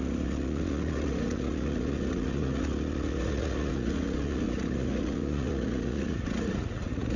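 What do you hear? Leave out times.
Dirt bike engine running on a trail ride, its pitch rising and falling as the throttle is worked.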